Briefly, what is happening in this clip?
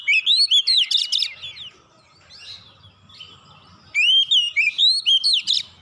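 Oriental magpie-robin singing.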